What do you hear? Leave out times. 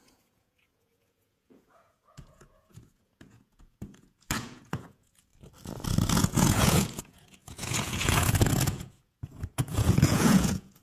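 Cardboard shipping box being torn open by hand.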